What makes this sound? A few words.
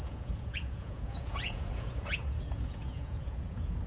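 animal calls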